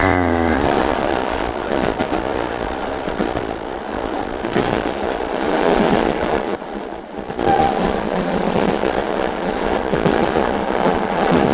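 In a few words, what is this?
cow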